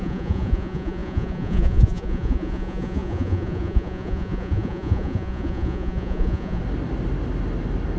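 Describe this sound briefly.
Road and engine noise inside a moving car: a steady low rumble.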